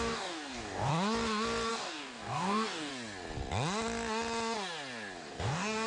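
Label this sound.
chainsaw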